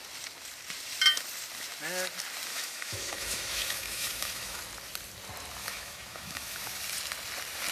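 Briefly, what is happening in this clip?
Dry grass and leaf litter rustling with a steady hiss as a person searches and walks through it, with a couple of sharp clinks.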